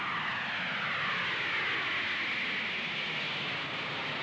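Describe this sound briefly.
Jet airliner's engines passing by in flight.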